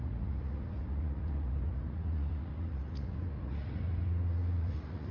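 A low, steady hum that swells slightly and eases off, with a faint click about three seconds in.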